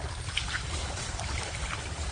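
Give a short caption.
Footsteps sloshing through water and wet undergrowth in light rain: scattered small splashes, drips and rustles over a low, steady rumble.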